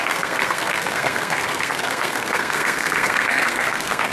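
Audience applauding, a room full of people clapping, growing a little louder about three seconds in.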